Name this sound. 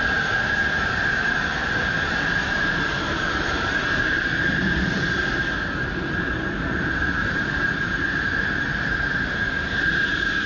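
airplane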